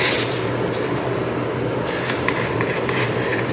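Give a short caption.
Graphite pencil sketching on corrugated cardboard: runs of short, scratchy strokes with brief pauses.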